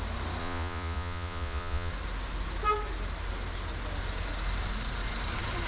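Steady low rumble of city street traffic, with a single short horn toot about two and a half seconds in.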